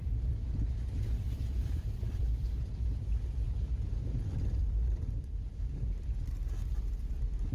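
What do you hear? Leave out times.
A vehicle's engine and tyres on a gravel road, heard from inside the cabin as a steady low rumble.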